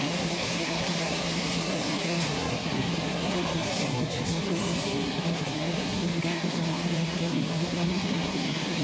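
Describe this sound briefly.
Inside a Montreal Metro MR-63 rubber-tyred subway car: the train's steady low hum and running noise.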